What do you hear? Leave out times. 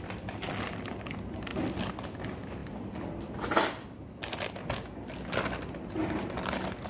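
Kitchen handling sounds: seasoning containers being picked up and set down, and a plastic bag rustling as a spoon goes into it, in irregular clicks, knocks and rustles.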